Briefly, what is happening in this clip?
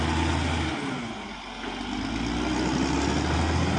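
Caterpillar D6R XL bulldozer's diesel engine running steadily.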